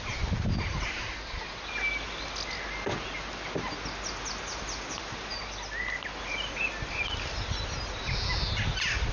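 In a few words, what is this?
sheep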